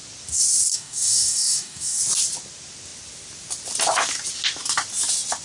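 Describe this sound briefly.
Printed paper sheets and inkjet transparency film rustling and crackling as they are handled, flipped and laid over one another, in short scattered rustles.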